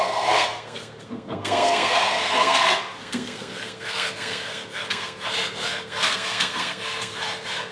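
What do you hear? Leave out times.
Plaster being worked with a steel trowel.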